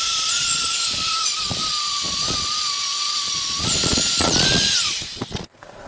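Dremel rotary tool running at high speed with a steady high whine that wavers slightly under load, as its abrasive head polishes the engine's inlet manifold. Its pitch rises a little, then it is switched off and winds down about five seconds in.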